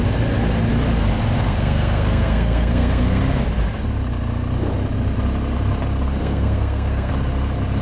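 BMW R1200 GS Adventure boxer-twin engine running at low speed in traffic, a steady low rumble that eases off briefly about three and a half seconds in.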